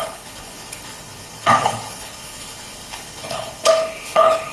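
Wooden spatula knocking and scraping against a frying pan and a ceramic plate while fried appams are pushed out onto the plate. There are a few light knocks, each with a short ring: one about one and a half seconds in and a small cluster near the end.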